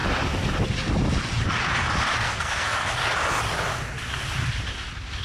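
Wind buffeting the microphone of a camera moving downhill on skis, a steady low rumble, with the hiss of skis sliding and scraping over packed snow that swells about one and a half to three and a half seconds in.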